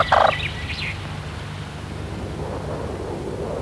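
Birds calling: thin high chirps in the first second and one short rapid-pulsed call about a quarter second in, over a low steady hum.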